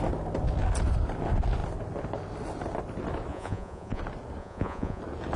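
Footsteps of a person walking, heard as irregular light steps and knocks, with a low rumble about a half to one and a half seconds in.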